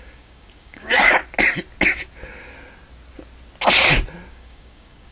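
A person sneezing: a quick run of three sneezes about half a second in, the first the loudest, then one more loud sneeze about two seconds later.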